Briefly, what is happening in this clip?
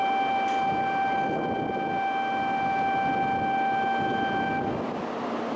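Door-closing warning tone of an E2 series Shinkansen.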